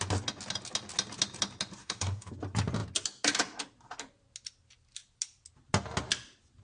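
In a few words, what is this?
ratchet wrench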